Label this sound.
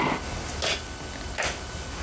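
outboard motor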